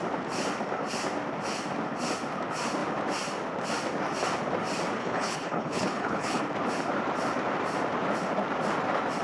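Steam locomotive working hard at the head of the train, its exhaust beats coming evenly at about three chuffs a second, over the steady noise of the train running along the track.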